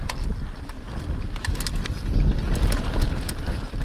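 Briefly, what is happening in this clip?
Mountain bike riding a dry dirt trail, heard from a handlebar-mounted camera: a steady low rumble of tyres on dirt and wind on the microphone, with frequent ticks and rattles from the bike over the bumps.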